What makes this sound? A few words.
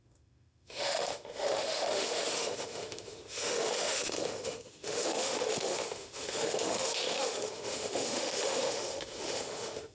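plastic packaging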